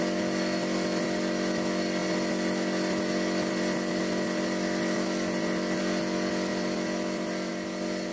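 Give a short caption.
Sandblast cabinet running while a metal coin bank part is blasted: a faint, steady hum with a high hiss of blasting air.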